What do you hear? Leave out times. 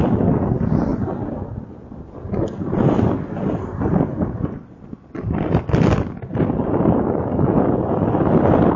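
Wind blasting the microphone of a camera carried in the open at road speed: a loud, rumbling roar that swells and drops irregularly, with frequent sharp buffeting pops.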